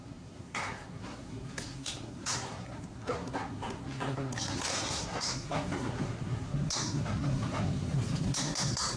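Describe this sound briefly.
Clear plastic takeaway containers and their lids clicking and knocking on a wooden counter while being packed, many short sharp clicks.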